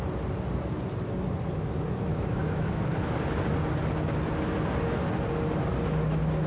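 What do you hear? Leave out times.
Wind buffeting the microphone, a rough low rumble that rises and falls, with a few steady low tones held underneath.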